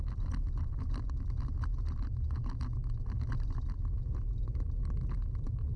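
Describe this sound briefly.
Chevrolet Colorado ZR2 pickup driving on a gravel dirt road, heard from inside the cab: a steady low rumble of tyres and road noise, with scattered small clicks and rattles.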